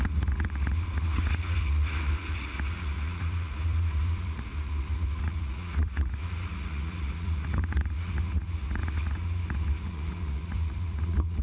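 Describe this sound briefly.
Honda Civic Type R EK9's 1.6-litre B16B four-cylinder VTEC engine running as the car is driven downhill. Its pitch rises and falls with the revs over a heavy low rumble of wind and road noise.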